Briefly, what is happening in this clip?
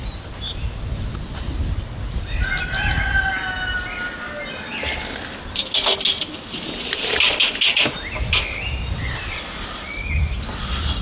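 Birds chirping.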